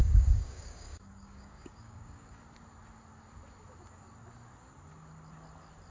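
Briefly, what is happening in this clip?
Wind buffeting the microphone in gusts over a steady high chirring of insects.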